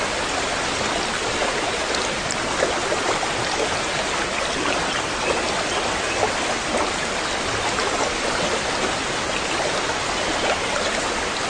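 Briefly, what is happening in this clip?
Stream water rushing, a steady full rush.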